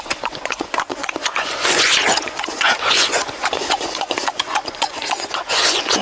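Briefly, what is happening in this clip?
Wet eating sounds from people eating cooked fish by hand: rapid lip smacking, sucking and slurping at the flesh.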